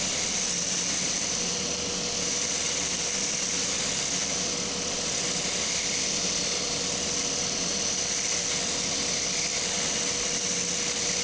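Industrial vacuum cleaner running steadily, a loud rushing noise with a constant hum, mixed with a three-head rotary electric shaver running, heard through a sound-pressure microphone held against the shaver heads. The vacuum noise heavily swamps the shaver's sound.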